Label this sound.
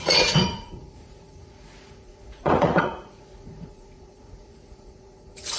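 ice cubes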